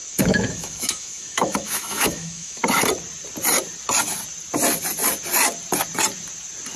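Handsaw cutting into a stack of timber beams for tenons, in back-and-forth strokes about two a second, starting about half a second in and stopping shortly before the end.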